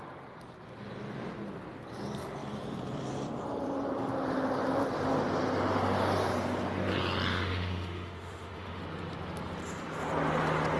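Motor vehicles passing on a highway, engines humming and tyres hissing, swelling to one peak around the middle and another near the end.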